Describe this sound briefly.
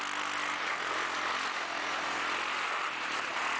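Quad bike (ATV) engine running under load on a muddy trail, its pitch rising and falling again and again as the throttle is opened and eased, over a steady rushing noise.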